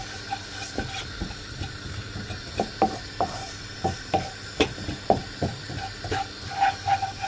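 Chili flakes frying in a hot nonstick pan with a faint steady sizzle, while a wooden spatula stirs them, making short scrapes and taps against the pan that come more often from about two and a half seconds in.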